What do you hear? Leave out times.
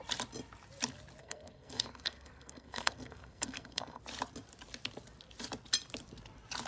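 Large mass of sticky slime being kneaded and squeezed by hand: a quiet, irregular run of crackling pops and squelches as air pockets in the slime burst.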